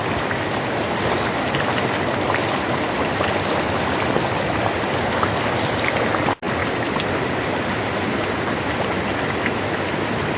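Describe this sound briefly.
Steady rain falling on garden plants, mixed with muddy rainwater runoff running in a small stream across the ground.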